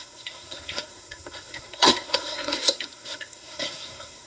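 Hand tools clinking during engine work: scattered light clicks, with one sharp clank about two seconds in followed by a quick run of smaller clicks.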